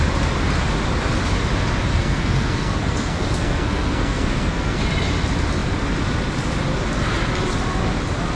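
Heavy rain falling on a city street, with a steady low rumble of road traffic.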